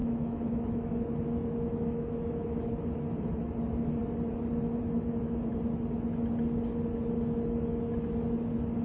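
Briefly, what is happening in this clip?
Glacier Express metre-gauge electric train running steadily, with a constant low hum over the rumble.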